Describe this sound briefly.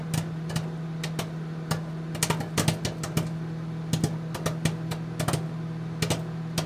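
A steady low hum with irregular sharp clicks and crackles scattered through it.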